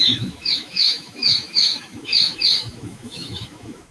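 A bird chirping faintly in the background: a quick run of about seven high chirps, roughly three a second, then a few weaker ones.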